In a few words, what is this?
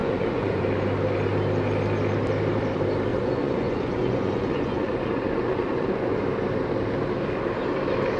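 locomotive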